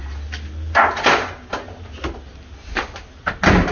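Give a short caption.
Knocks and clicks at a microwave oven as food on a plate is set inside.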